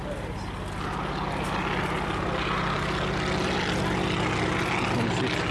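Boeing P-26 Peashooter's nine-cylinder Pratt & Whitney Wasp radial engine and propeller in a low flypast, growing steadily louder as the aircraft approaches.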